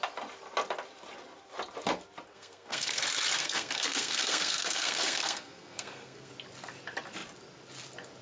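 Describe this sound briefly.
Kitchen cleaning noises: dishes, pots and a plastic dish rack clattering and knocking.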